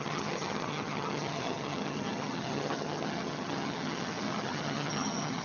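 Steady, even background noise with no single clear source.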